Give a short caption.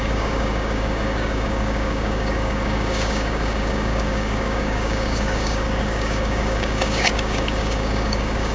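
Otokar Navigo T city bus engine running steadily at an unchanging pitch, with a few faint clicks.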